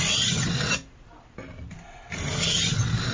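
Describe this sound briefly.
Steel Santoku knife blade drawn across a wet flat sharpening stone.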